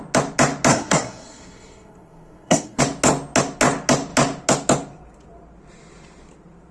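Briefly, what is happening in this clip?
Small hammer tapping a thin metal pin punch into a Dunhill Rollagas lighter body, driving out a pin to open it.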